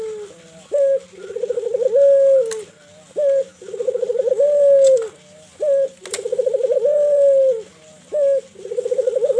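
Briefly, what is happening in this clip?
Ringneck dove (puter) cooing over and over in its bowing display.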